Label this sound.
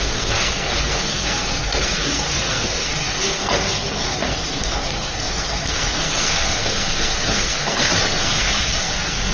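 frying meat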